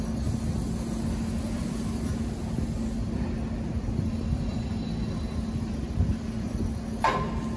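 Electric four-directional reach truck running with a steady hum and low rumble, with one sharp knock and a short ring about seven seconds in.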